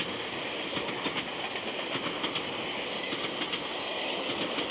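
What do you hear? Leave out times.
GO Transit bilevel passenger coaches passing at speed: a steady rolling rumble of steel wheels on the rails, with rapid, irregular clicks as the wheels cross the rail joints.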